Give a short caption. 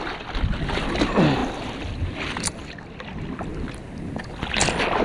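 Ocean water sloshing and splashing against a waterproof action camera held at the surface beside a surfboard, with wind buffeting the microphone and a couple of sharper splashes.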